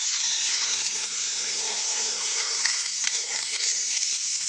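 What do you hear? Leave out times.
Motorized toy train running on plastic track: a steady rattling clatter of small wheels and track joints with many fine clicks.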